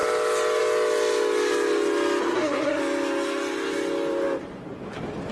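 Norfolk & Western 4-8-0 #475's chime steam whistle blowing one long chord of several notes, cutting off sharply about four and a half seconds in. The passenger coaches then roll by with their wheels clicking over the rail joints.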